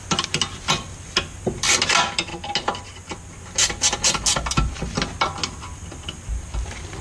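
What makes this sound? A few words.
ratchet wrench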